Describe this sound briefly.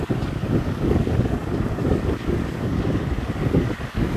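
Fiat Ducato van pulling away and driving off.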